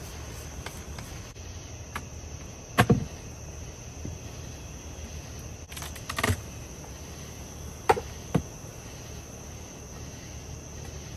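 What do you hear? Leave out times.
Crickets trilling steadily, with a handful of sharp knocks as wooden beehive parts are lifted and set down.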